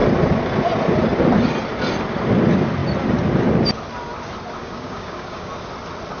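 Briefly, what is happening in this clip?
Outdoor street ambience with wind buffeting the microphone and indistinct voices in the background.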